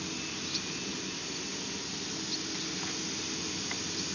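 Steady low hum with a constant hiss, with a few faint ticks.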